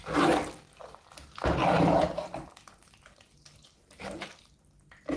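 Metal ladle stirring thick sweet pongal of rice, moong dal and jaggery in an aluminium pot. It makes four wet, squelching scraping strokes, the loudest about one and a half seconds in.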